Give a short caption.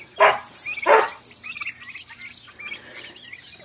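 Backyard chickens clucking.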